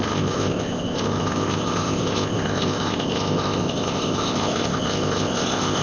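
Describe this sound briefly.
Tenshodo brass HO-scale model of a JGR Neilson D9 4-4-0 steam locomotive running on track, its small electric motor and gears making a steady whir.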